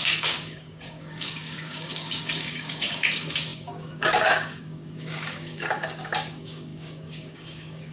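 Metal spoons and dishes clinking and clattering in several irregular bursts, the loudest about halfway through, while another spoon is fetched.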